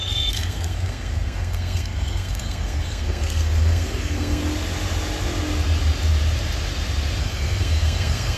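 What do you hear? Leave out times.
Puppy chewing on a plastic bag and a dry leaf, with faint scattered crinkling and clicks, over a steady low rumble.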